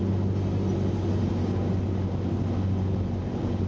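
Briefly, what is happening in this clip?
Cessna 172's piston engine and propeller heard from inside the cabin on final approach: a steady low drone with airflow noise over it.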